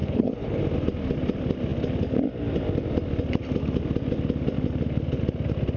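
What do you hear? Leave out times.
Off-road enduro motorcycle engine running as the bike is ridden, its pitch rising and falling with the throttle and with brief dips now and then.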